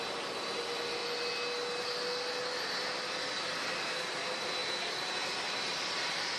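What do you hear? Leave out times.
Jet airliner engines running.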